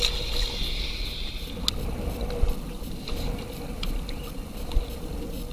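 Water lapping against a kayak's hull and wind rumbling on the microphone, with a few faint scattered clicks.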